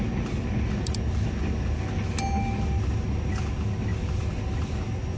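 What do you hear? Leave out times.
GEU-20 diesel-electric locomotive under way, heard from beside its cab: a steady low rumble of the engine and wheels on rail, with a faint steady engine hum over it.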